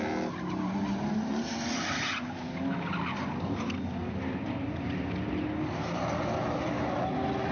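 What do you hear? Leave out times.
A drift car's engine revving up and down again and again while its tyres squeal and skid through a slide.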